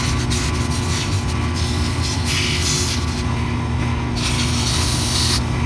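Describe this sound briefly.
Wood lathe running with sandpaper held against a spinning red ash wand blank.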